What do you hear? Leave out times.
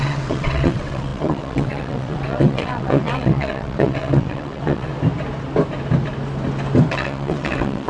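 Alpine coaster sled running along its rail track, a steady rolling hum with frequent clicks and rattles from the wheels and sled.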